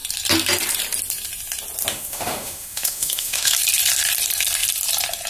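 Mustard seeds sizzling and crackling in hot oil in a small saucepan, the dense popping getting louder from about halfway through: the first stage of a tadka.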